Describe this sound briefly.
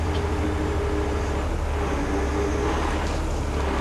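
A 50-ton rotator wrecker's diesel engine runs steadily with a steady hydraulic whine as its boom and winch hold and ease down a suspended load.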